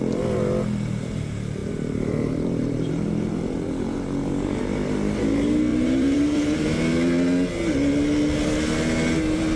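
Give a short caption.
KTM RC 200's single-cylinder engine under way, heard from the rider's seat. It pulls steadily.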